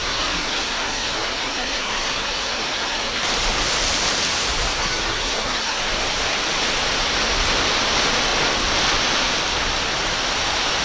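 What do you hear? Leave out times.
Rough surf and breaking waves making a steady wash of noise, with wind on the microphone.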